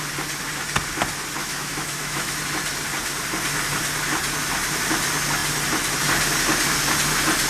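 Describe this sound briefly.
Printing press machinery running in a press room: a loud, steady mechanical clatter with many fine rapid ticks.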